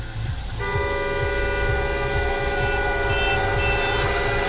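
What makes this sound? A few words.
car horn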